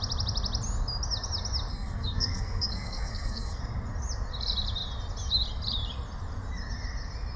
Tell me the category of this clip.
Soundscapes > Nature